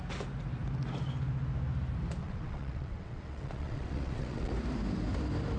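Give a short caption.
Steady low rumble of road traffic, with a few faint sharp clicks.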